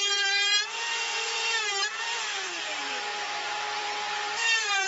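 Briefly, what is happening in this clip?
Table-mounted router spinning a half-inch cove (reverse roundover) bit with a steady high whine while a particle-board cabinet door is fed along the bit to round its edge.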